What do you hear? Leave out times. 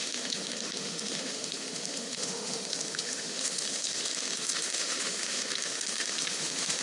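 Eggs, bacon and sweet potato hash browns sizzling in a frying pan on a small gas camp stove: a steady hiss with many scattered small pops and crackles.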